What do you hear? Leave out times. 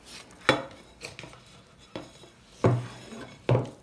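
A bone china plate and its round cardboard box being handled on a wooden table: a series of sharp knocks and clinks.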